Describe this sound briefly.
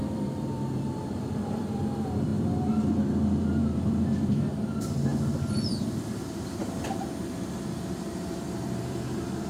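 Articulated city bus's Mercedes-Benz OM457hLA 12-litre inline-six turbodiesel running.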